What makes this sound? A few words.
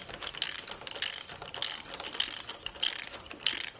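ratchet wrench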